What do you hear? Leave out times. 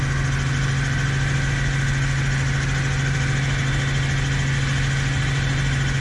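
Light helicopter's engine and rotors running, heard from inside the cabin: a loud, steady low drone.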